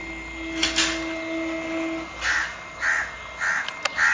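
A crow cawing four times in quick succession, evenly spaced, followed by a louder harsh burst near the end. A steady low tone runs underneath through the first half.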